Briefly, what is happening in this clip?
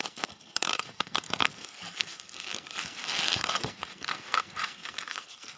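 Maize leaves and husks rustling and crackling right against the microphone as ears of corn are pulled off the stalks, with irregular sharp cracks.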